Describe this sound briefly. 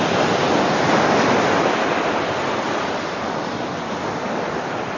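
Small waves breaking and washing up a sandy shore, the surf swelling and falling back in five slow surges.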